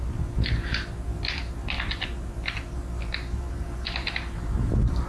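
Computer keyboard typing: faint, scattered keystrokes, singly and in short quick runs, with a soft low thump near the end.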